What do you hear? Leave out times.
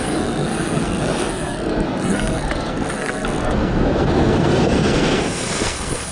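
Penn Spinfisher 7500 fixed-spool reel being wound steadily, its gears running as a hooked fish is reeled in on a bent rod.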